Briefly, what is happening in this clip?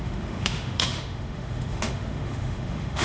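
A cardboard box being torn open by hand at its tab and its flaps pulled up: about ten short, sharp rips and cracks of card, spread unevenly, over a steady low hum.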